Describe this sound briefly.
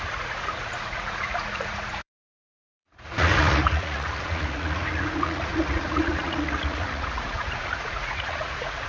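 Small garden waterfall, water running and trickling steadily over stacked stones.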